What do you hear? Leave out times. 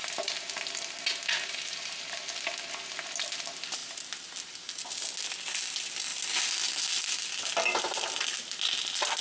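An egg frying in oil in a small nonstick pan over a mini gas burner: a steady sizzle with many scattered crackles and pops of spitting oil.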